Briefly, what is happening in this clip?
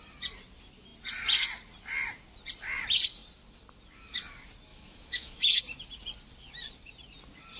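Birds chirping and calling.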